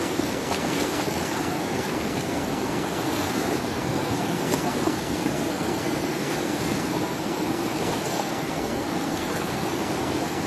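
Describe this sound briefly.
Steady rush of flowing river water, even and unbroken, with a few faint short clicks over it.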